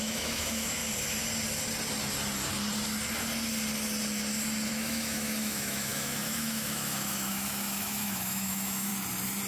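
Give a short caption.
Diesel pulling tractors running flat out while dragging a weight-transfer sled down the track. In the first pull the engine pitch wavers up and down under load.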